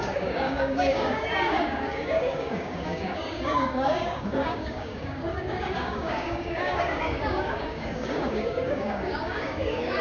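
Overlapping chatter of many students' voices at once in a classroom, with no single voice standing out.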